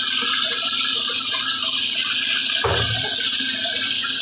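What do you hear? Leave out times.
Onions, tomatoes and ground green chillies sizzling in ghee in an aluminium kadhai, a steady hiss with small crackles.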